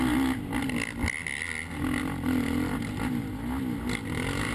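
Race ATV engines revving hard, heard close up, the pitch repeatedly rising and falling as the throttle is opened and closed through the corners.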